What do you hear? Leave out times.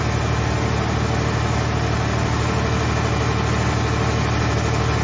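Hydraulic car baler running with a steady, loud machine drone while its press crushes a scrap car shell.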